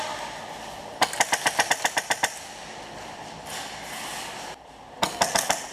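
Airsoft M4-style rifle firing on full auto: a rapid burst of about a dozen shots about a second in, then a shorter burst of about five near the end.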